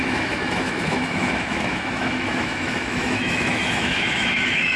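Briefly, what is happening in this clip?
Regional push-pull train of low-floor passenger coaches, pushed by an E464 electric locomotive, rolling past close by with wheels clattering on the rails.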